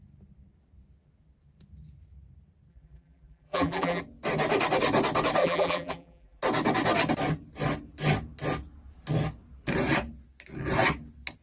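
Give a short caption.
Rasping strokes of a small metal pulley sleeve being worked by hand against an abrasive.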